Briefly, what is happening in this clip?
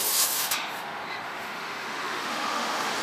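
Street traffic going by.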